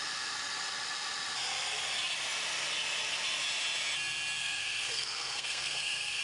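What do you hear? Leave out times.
Corded electric grinder spinning up and grinding metal on a 2017 Ford Mustang GT's engine to clear room for a supercharger. A steady high whine that changes pitch a few times as the tool bears on the metal, with two brief dips in the latter half.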